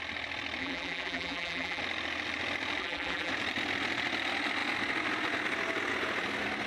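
Deutz-Fahr tractor's diesel engine running steadily under load, pulling a rotavator through dry soil.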